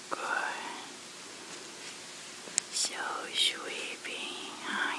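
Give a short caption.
Soft whispering in two stretches.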